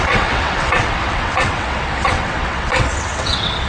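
Knife slicing through rested roast pork and knocking down onto a wooden chopping board: five sharp taps, about one every two-thirds of a second.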